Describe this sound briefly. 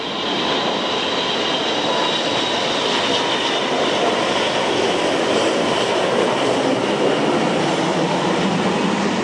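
Boeing 727-200 freighter's three Pratt & Whitney JT8D turbofans passing low overhead on final approach: a loud, steady roar with a high whine that slowly falls in pitch.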